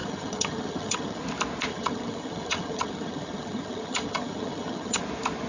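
Key presses on a Redragon Indrah mechanical keyboard with clicky Cherry MX Blue–clone switches: about a dozen separate sharp clicks at an uneven pace, some in quick pairs.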